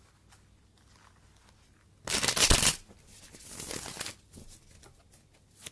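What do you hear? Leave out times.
Tarot cards being shuffled: faint card sounds.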